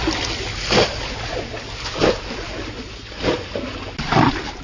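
Water sloshing and splashing in a bucket of small live fish as a hand sorts through the catch. It comes in a few short, irregular splashes, the loudest near the end.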